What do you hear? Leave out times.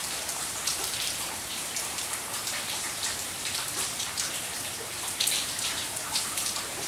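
Slow, steady rain: a constant even hiss with many separate drops ticking sharply close by.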